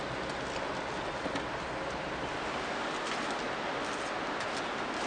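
Steady rushing outdoor background noise with faint, scattered crackles and ticks from a bed of campfire coals.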